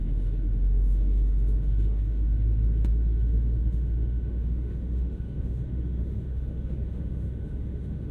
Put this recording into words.
Before the flight in a plane (english company low cost) to go to London.